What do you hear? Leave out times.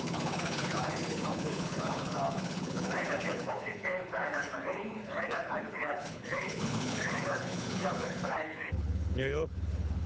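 Pneumatic wheel guns rattling in two long bursts as Formula 1 crews take off and refit wheels for a change to rain tyres, with voices around them.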